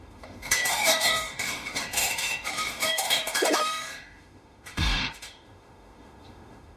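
Large shrine bell (suzu) shaken by its rope, jangling for about three seconds, rung to announce a prayer. A single short noisy burst follows about five seconds in.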